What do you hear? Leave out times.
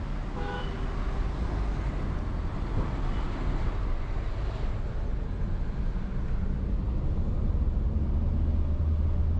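A car driving along a road, its engine and tyre noise a steady low rumble.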